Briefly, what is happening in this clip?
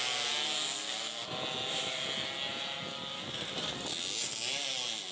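Several two-stroke underbone racing motorcycles going by at racing speed, their buzzing engines overlapping and rising and falling in pitch as they rev and pass.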